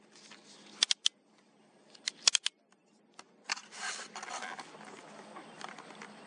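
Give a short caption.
Handling noise from a camera and tripod being picked up and adjusted: scattered sharp clicks and knocks with some rustling.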